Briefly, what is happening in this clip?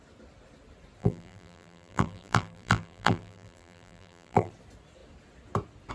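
Hatchet chopping into a wooden cup blank held on a stump block, shaping it.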